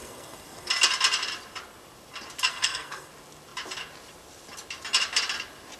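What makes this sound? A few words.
tool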